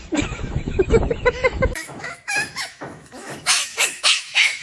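Black-and-tan Shiba Inu puppy yipping in a run of short, high-pitched barks, about three a second, in the second half. Before that comes a louder stretch of low rumbling noise with short pitched cries from a different dog clip.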